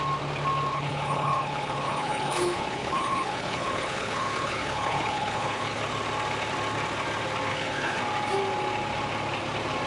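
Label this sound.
backup alarm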